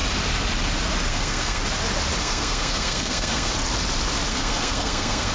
Meilan, Haikou, Hainan, China - Rainy bus stop at Haikou City Hospital
Rainy bus stop at Haikou City Hospital on Haidian island. The traffic changes with the rain, more people taking busses and many moped riders having already rushed to get home before the skies opened.
Recorded on Sony PCM-M10 with built-in microphones.